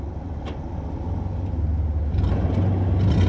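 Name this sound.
dump truck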